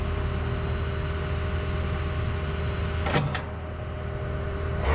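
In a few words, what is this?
tow truck engine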